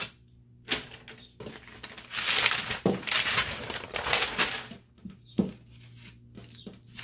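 Paper rustling and crinkling in two bursts as sheets of pressing paper are lifted off a freshly heat-pressed bodysuit, with a few light knocks from handling.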